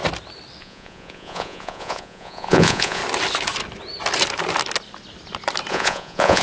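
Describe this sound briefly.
Cardboard ammunition boxes being handled and set down on paper: light rustling and small clicks.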